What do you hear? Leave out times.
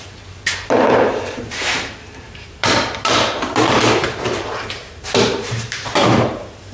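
Wooden boards and metal bar clamps being handled during a glue-up: about a dozen separate knocks and clatters of wood and clamp parts, each dying away quickly.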